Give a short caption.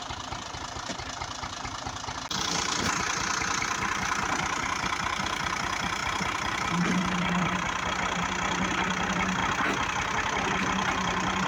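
Diesel farm tractor engine running steadily at low throttle as it pulls a trolley loaded with branches, with a clattering beat.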